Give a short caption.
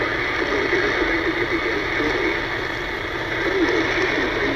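AM radio reception of an Emergency Alert System flash flood warning: a muffled, garbled announcer voice buried under steady static.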